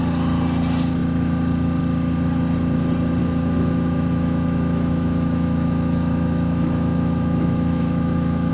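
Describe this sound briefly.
ET127 series electric train moving slowly through station tracks, heard from inside the passenger cabin.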